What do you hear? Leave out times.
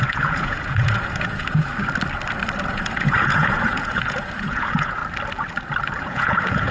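Muffled underwater sound heard through a waterproof camera housing: water moving and irregular low thuds from the swimming.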